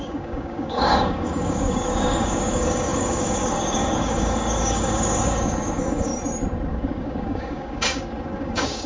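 Heavy engine running steadily, with a long hiss of compressed air for about five seconds starting a second or so in, then two short, sharp air hisses near the end.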